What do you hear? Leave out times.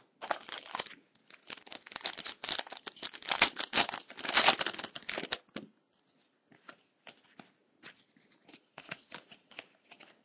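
A pack of 2007-08 Bowman Draft Picks & Stars basketball cards being torn open.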